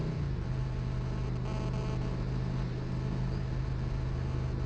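Motorcycle engine running at a steady cruising speed. Its note drops slightly about half a second in, then holds steady.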